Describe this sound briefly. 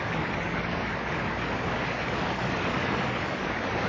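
Wind rushing over the microphone of a camera on a moving motorcycle, a steady loud hiss, with the engine's hum faintly underneath.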